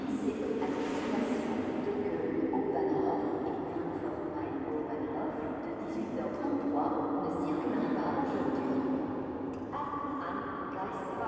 Schaerbeek, Belgium - Announcements melting in the main station at Brussels North
The huge vaulted ceiling in Brussels North resonates with all the announcements, and they melt in a way that reverberates the whole space.
Région de Bruxelles-Capitale - Brussels Hoofdstedelijk Gewest, België - Belgique - Belgien, European Union, 19 June 2013, 18:20